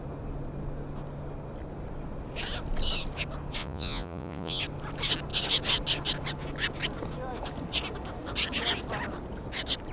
Quai Lucien Lombard, Toulouse, France - at the water’s edge
gull, duck, sound of water
at the water’s edge, walker speaks, noise from the city and traffic in the background
Capatation ZOOMH6